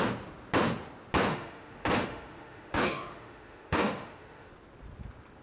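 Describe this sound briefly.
Steady rain.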